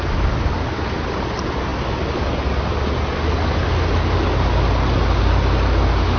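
Water rushing steadily over a creek spillway, an even hiss. A low rumble builds underneath from about three and a half seconds in.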